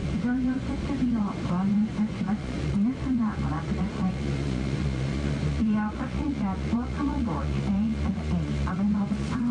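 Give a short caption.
Cabin crew announcement over the passenger PA, speaking almost continuously, over the steady low hum of a Boeing 777-200 cabin during pushback.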